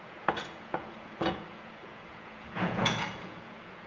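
A cleaver chopping ginger on a wooden cutting board: three sharp knocks about half a second apart, then a longer, rougher clatter near the end.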